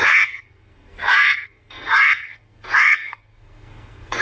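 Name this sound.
duck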